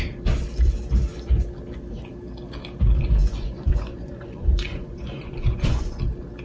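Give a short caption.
Close-miked biting and chewing of a soft street taco, with many small mouth clicks.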